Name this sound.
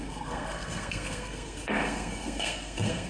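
pencil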